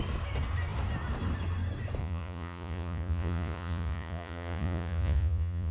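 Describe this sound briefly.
Boat engine running steadily under wind and water hiss.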